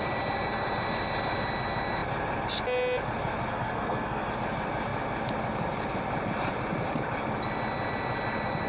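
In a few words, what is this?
truck engine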